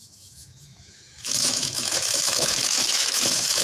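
Clear plastic packaging crinkling and rustling as it is handled and pulled off a new kerosene hurricane lantern. It starts suddenly about one and a half seconds in, after a near-silent pause.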